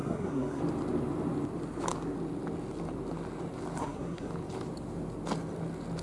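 A steady low engine drone, with four crunching footsteps on gravel.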